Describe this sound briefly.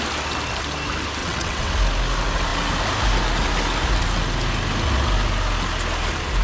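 Off-road Jeep on large mud tyres crawling at low speed along a muddy trail, its engine running steadily under light throttle with tyre and mud noise.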